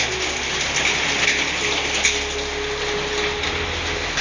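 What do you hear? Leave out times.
Hailstorm.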